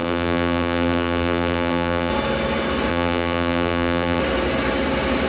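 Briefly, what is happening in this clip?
Taurus 3 ring saw running steadily, its diamond-plated ring blade cutting into thick dichroic glass: a steady motor hum with one clear tone and a grinding hiss.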